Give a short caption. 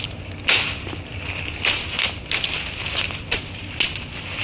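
Footsteps walking through brush.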